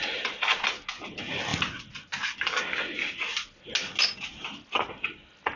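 Small screwdriver scraping and clicking against the plastic casing of a smoke alarm as it is pried at the snap-fit clips, with a few sharper clicks in the second half.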